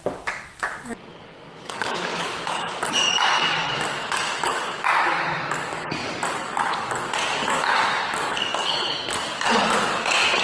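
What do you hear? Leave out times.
Table tennis rallies: the ball clicking off rackets and bouncing on the table in quick exchanges, point after point.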